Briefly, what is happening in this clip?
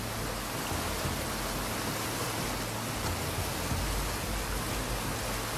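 Whitewater rapids rushing over boulders: a steady, loud noise of churning water.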